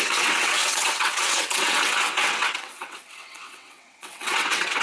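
A plastic crisp packet of Turtle Chips crinkling and crackling as it is handled and pulled open for about three seconds, then rustling again near the end as a hand reaches into the bag.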